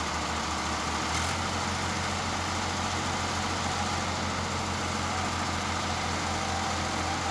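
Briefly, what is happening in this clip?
Diesel engines of two Sonalika tractors running, the engine note shifting a few times as the hydraulic tipping trolleys are raised to dump their loads.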